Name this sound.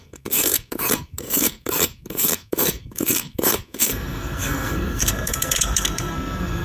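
impact driver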